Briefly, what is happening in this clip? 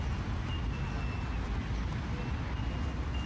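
Steady rumble of road traffic, with a few short high-pitched chirps over it.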